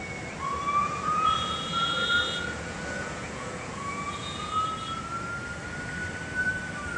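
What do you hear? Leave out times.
A siren wailing in slow rising and falling sweeps over the steady hum of city traffic.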